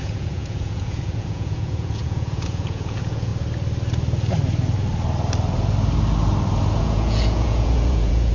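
A motor vehicle's engine running steadily, growing louder about five and a half seconds in, with a few faint clicks.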